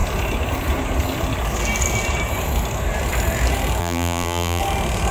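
Bicycle freewheel ratchet ticking as the rider coasts, over a steady low rumble from the ride.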